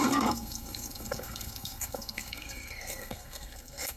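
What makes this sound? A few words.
water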